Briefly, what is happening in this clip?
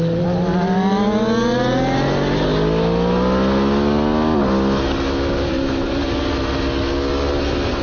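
Aprilia Tuono V4 1100 Factory's V4 engine accelerating hard and backing off through a run of bends.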